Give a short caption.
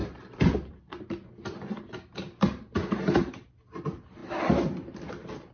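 Tissue paper crinkling and rustling inside a cardboard shoe box in irregular bursts as a pair of clogs is packed away.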